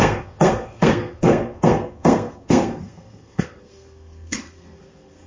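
Knocking on linoleum being laid over a floor: eight evenly spaced blows, about two and a half a second, then two lighter ones a second apart.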